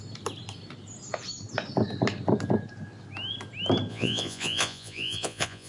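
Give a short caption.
Chickens and small birds calling, with repeated short chirps.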